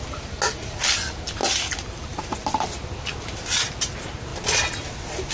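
Stainless steel spoon clinking and scraping against steel bowls and plates as rice is served, in scattered short knocks and scrapes.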